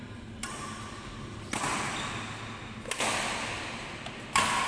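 Badminton rackets striking a shuttlecock in a rally: four sharp hits, roughly one every second and a bit, each echoing in the hall, the last one the loudest.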